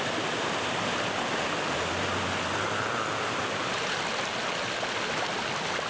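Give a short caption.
A fast mountain stream rushing over rocks and through white-water rapids.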